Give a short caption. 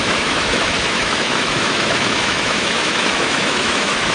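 Steady rushing of water as the tilapia pond is drained into the rice paddy.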